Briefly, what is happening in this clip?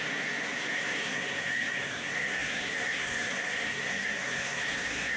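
Kärcher K4 pressure washer's electric motor and pump running with the hiss of spray from the trigger gun.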